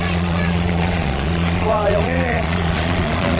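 An engine idling steadily with a low, constant hum, with people talking indistinctly over it about one and a half seconds in.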